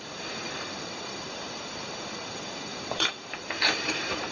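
Wire cutters snipping through 16 gauge silicone wire: one sharp snip right at the start and another about three seconds in, followed by a couple of light ticks. A faint steady hiss runs underneath.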